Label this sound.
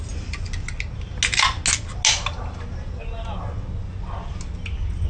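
drink can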